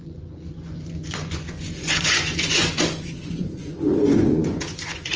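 Fresh corn husks being pulled and torn off an ear of corn by hand: a few crisp rustling tears about one to two and a half seconds in, then softer rustling as the cob is handled.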